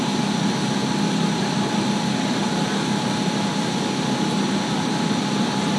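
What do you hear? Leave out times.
Steady mechanical hum and hiss: a constant low drone with a thin steady whine above it, unchanging throughout, with no distinct hoofbeats.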